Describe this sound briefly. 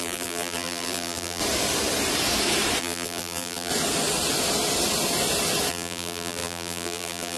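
Jet aircraft engine running on the apron: a steady, loud rushing roar with a faint steady whine.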